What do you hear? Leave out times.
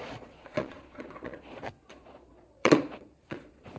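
A VHS cassette and its case being handled on top of a VCR: a string of plastic clicks, knocks and rubbing as the tape is taken out of its case.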